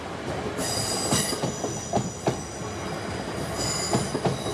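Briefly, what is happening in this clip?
Class 444 electric multiple unit passing at speed.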